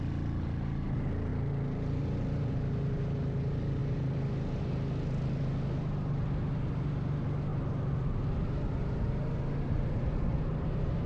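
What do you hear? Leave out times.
ATV engine running steadily while under way, holding an even speed.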